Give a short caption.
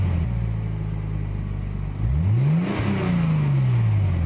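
Nissan Skyline R34 GT-t's turbocharged RB25DET straight-six idling steadily.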